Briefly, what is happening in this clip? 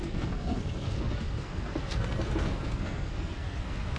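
Wind buffeting the microphone: a heavy, fluttering low rumble, with scattered light knocks over it.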